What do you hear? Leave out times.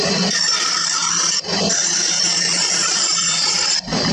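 Scroll saw running, its reciprocating blade cutting through plywood with a steady hum and a rasping hiss, broken by a few short drops.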